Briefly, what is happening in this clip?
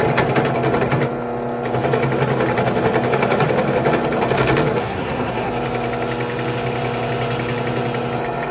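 An electric power tool's motor running steadily with a low hum.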